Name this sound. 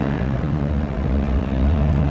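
plastic handling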